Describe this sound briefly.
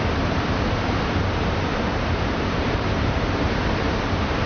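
Waterfall pouring into its plunge pool.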